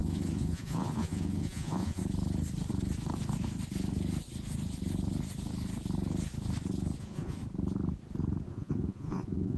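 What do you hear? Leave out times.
A brown tabby-and-white domestic cat purring close up while it is stroked.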